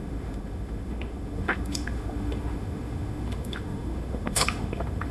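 Close-up mouth sounds of chewing and swallowing the last mouthful of ice cream, with a few wet lip smacks and clicks; the loudest pair comes about four and a half seconds in, as the wooden stick goes to the lips.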